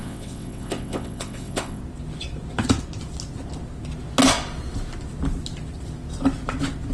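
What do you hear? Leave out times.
Scattered light clicks and taps of things being handled on a desk.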